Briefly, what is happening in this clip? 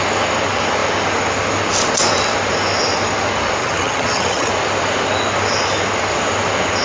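Steady high-pitched insect chirring, likely crickets.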